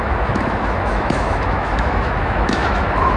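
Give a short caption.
Tennis rally.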